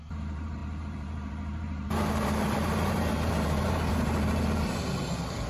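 John Deere tractor's diesel engine running as it pulls up pulling a boom sprayer, abruptly louder about one and a half seconds in, then dropping to a lower, steady idle about a second before the end as it comes to a stop.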